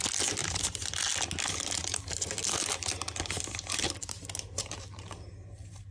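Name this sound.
foil wrapper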